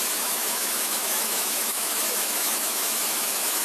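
River water rushing over rocks, a steady, even rush with no breaks.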